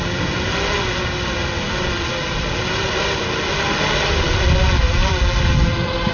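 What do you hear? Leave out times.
Quadcopter drone propellers humming, a steady many-toned whine that wavers slightly in pitch.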